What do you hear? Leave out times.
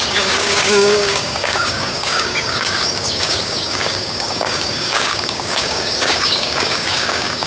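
A steady, high-pitched drone of insects calling, with scattered short bird chirps and a quick trill.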